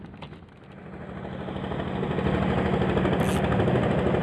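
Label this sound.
boat engine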